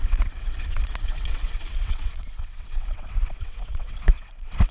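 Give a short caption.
Wind buffeting the microphone of a fast-moving e-bike on a rough dirt trail, with the bike rattling and knocking over bumps and a steady whine underneath.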